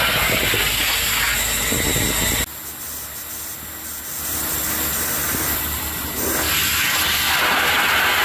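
Hard-surface tile cleaning tool working a tile floor: a steady hiss of water spray and vacuum suction over a machine drone. It cuts off suddenly about two and a half seconds in to a quieter hum, then the hiss builds again and is loud by the end.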